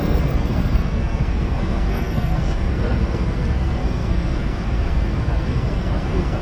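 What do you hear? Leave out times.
Steady city traffic noise at a busy intersection, a continuous low rumble of vehicles with indistinct voices of people passing by.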